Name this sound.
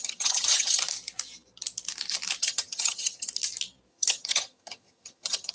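card pack wrapper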